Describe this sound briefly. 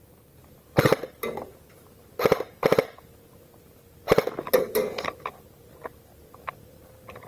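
Airsoft guns firing in short rapid bursts.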